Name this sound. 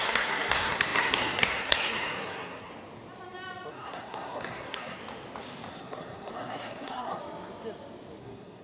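table tennis ball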